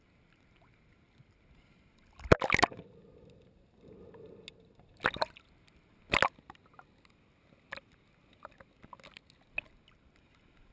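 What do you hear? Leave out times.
Water splashing and sloshing against a handheld camera as a snorkeler swims with fins, the camera dipping in and out of the surface.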